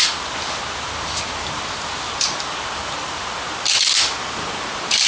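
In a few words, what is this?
clicks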